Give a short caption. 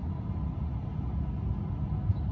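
Steady low rumble of a parked airliner's cabin, its air-conditioning running, with a faint steady whine.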